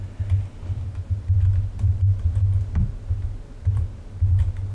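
Computer keyboard keys clicking at an irregular pace, a dozen or so scattered taps, over low uneven thumps.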